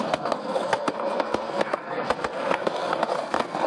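Skateboard wheels rolling on a concrete sidewalk: a steady rolling rush broken by frequent sharp clicks, about three or four a second.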